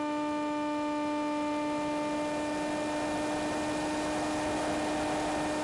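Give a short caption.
Swift II RC flying wing's motor and propeller, heard from a camera on the wing.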